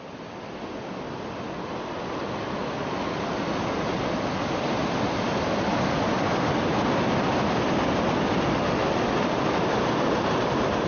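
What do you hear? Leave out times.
Ocean surf washing and breaking over rocks, a steady rushing of water.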